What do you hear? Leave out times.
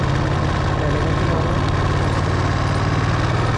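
Ducati Panigale 959's L-twin engine running steadily with a low, even drone.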